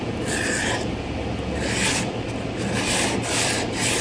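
A steel pin rubbed back and forth along a 600-grit abrasive paper stick, a rasping hiss with each stroke, about five strokes coming quicker toward the end. The pivot steel is being ground down to fit a clock wheel.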